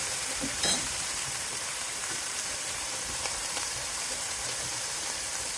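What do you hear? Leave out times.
Diced chicken breast frying in hot oil in a pan: a steady sizzle.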